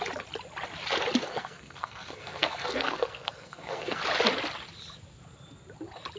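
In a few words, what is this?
wading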